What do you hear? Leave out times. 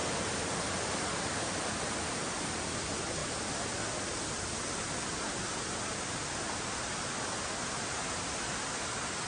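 Forest stream rushing over rocks in small cascades.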